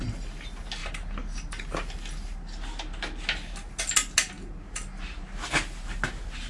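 Small metallic clicks and ticks of hands fitting a thin cable at the carburetor of an 80cc bicycle engine kit, with a cluster of sharper clicks about halfway through.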